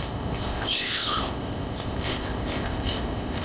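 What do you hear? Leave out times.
Silicone spatula folding stiff, floury muffin batter against the side of a glass bowl.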